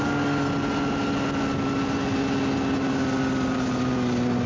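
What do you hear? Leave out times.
Snowmobile engine running steadily while the machine travels over snow.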